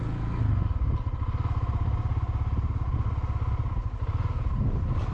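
Honda Twister 250's single-cylinder four-stroke engine running steadily as the motorcycle is ridden.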